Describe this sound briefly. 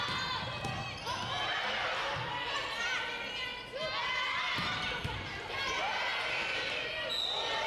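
Indoor volleyball play: the ball being served and struck, with players calling out and spectators talking.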